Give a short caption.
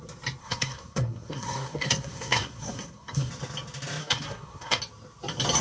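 Microwave oven running after its blown high-voltage fuse was replaced.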